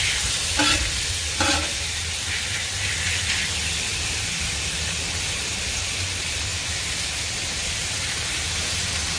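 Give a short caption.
Smashed burger patties sizzling steadily on a Blackstone flat-top griddle, with a steady low hum underneath.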